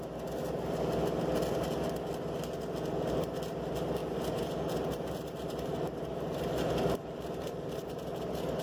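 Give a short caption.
Stick welding with an E6013 electrode on steel plate: the steady hiss and crackle of the arc over a constant machine hum.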